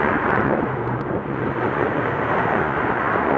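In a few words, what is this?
wind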